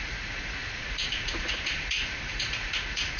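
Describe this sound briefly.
Timneh African grey parrot making sharp clicking sounds.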